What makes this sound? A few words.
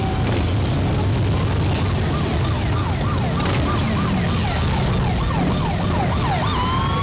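siren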